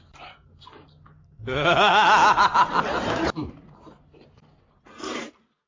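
A person's voice in a drawn-out, wavering vocal sound for about two seconds, its pitch wobbling up and down, with short slurps of rice noodles before it and another slurp near the end.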